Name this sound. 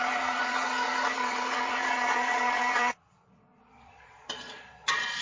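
blender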